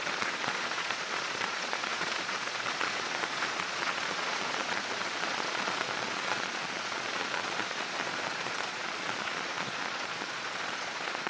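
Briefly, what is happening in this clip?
Heavy rain falling, a steady dense hiss that eases slightly in level as it goes on.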